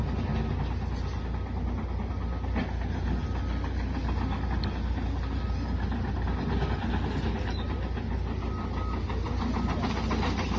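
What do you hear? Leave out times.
Caterpillar 315F tracked excavator's diesel engine running steadily as the machine travels on its tracks.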